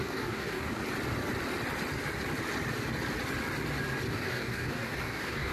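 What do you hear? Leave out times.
Motorcycle riding at a steady pace: the engine runs evenly under a constant rush of road and wind noise.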